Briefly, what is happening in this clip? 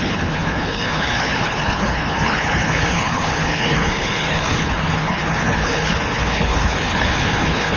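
Corded electric hair clipper running steadily while cutting a man's hair.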